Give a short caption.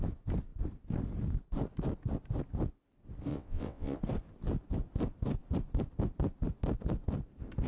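Long fingernails and fingertips scratching and rubbing fast and hard through hair.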